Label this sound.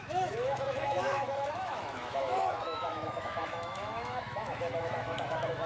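crowd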